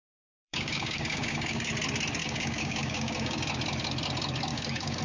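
Hot rod pickup truck's engine idling loudly, with a steady, rapid exhaust pulse.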